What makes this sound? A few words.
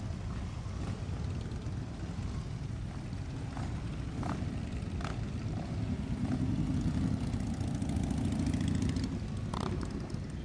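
motorcycle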